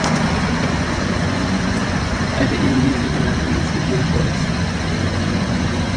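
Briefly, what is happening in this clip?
Car engine idling with a steady low hum.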